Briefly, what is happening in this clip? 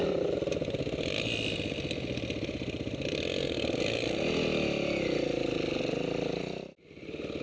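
Dirt bike engine running as heard from a helmet-mounted camera, revving up and down as the bike rides a trail, with clatter over the rough ground.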